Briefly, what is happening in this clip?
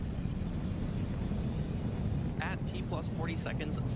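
Falcon 9 rocket's nine Merlin 1D first-stage engines climbing away after liftoff: a continuous deep rumble.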